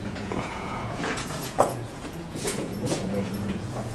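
Lecture-hall room noise: a few short squeaks and knocks, the sharpest about two seconds in, over a low steady hum.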